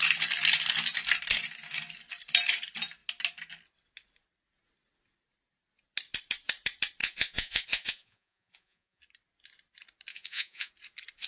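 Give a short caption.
Small plastic princess dolls and their snap-on dresses handled by fingers.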